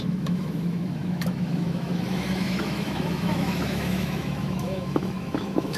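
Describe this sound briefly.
A steady low engine-like drone, with a few sharp metallic clinks of hand tools against the floor and parts.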